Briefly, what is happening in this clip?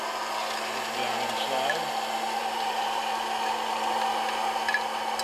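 Hot air popcorn popper running steadily, its fan motor humming as it blows green coffee beans around the roasting chamber.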